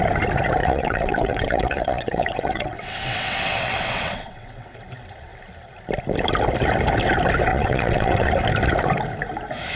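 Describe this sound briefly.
Scuba diver breathing through a regulator underwater.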